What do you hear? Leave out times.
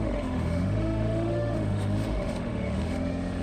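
Small engine of a mini dumper running close up, its pitch dipping and rising as it works under load hauling dirt.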